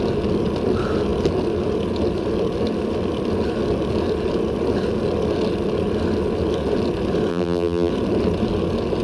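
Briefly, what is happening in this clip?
Steady wind rush on an action camera's microphone mounted on a moving road bike, with low road rumble, while riding uphill at about 20 km/h.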